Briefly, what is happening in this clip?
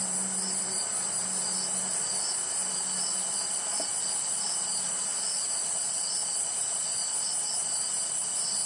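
Chorus of singing insects: a steady, very high-pitched trill with a fast, even pulse.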